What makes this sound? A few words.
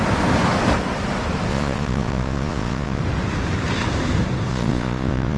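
sea waves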